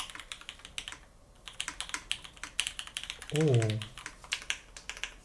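Fast typing on a custom mechanical keyboard (Matrix 2.0 Add.) fitted with vintage Cherry MX Black linear switches: a dense run of key strikes that pauses briefly about a second in.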